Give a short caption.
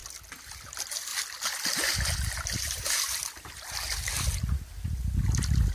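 Water sloshing and splashing at the surface beside a boat as a hooked shark moves alongside.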